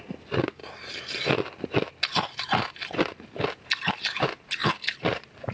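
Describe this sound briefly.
Close-miked eating of a clear sweet ice cake: a dense, continuous run of crunching, biting and wet mouth sounds.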